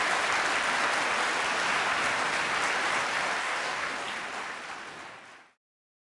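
Large audience applauding steadily, fading out over the last couple of seconds and stopping about five and a half seconds in.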